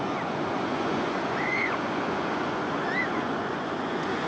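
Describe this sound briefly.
Ocean surf breaking and washing up a sandy beach: a steady rushing, with a few short, faint high chirps over it.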